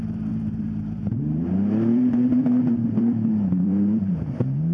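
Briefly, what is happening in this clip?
2000 Ford Explorer's engine revved hard over and over while the SUV works through deep mud.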